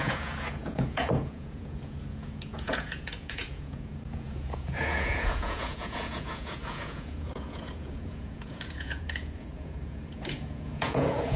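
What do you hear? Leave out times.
Metal ice cream scoop scraping through frozen mango sorbet in a metal pan.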